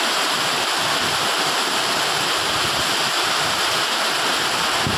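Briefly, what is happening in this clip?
Heavy rain pouring down in a steady, dense downpour.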